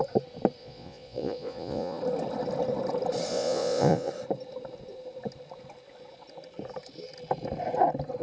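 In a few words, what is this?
scuba breathing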